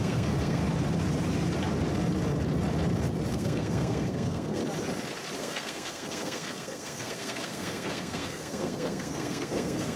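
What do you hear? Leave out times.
Steam locomotive 434.2186 moving slowly over the tracks and points, heard from its own cab: running gear and wheel-on-rail noise under a steady hiss of steam.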